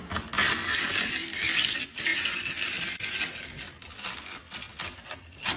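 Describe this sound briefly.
Metal hand plane being pushed along the edge of a dark wood veneer panel, trimming it: a series of uneven rubbing, scraping strokes of steel on wood.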